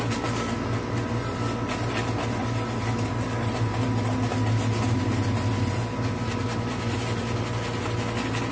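Shaving brush swirling lather on a wet face, a soft steady rubbing, over a constant low hum.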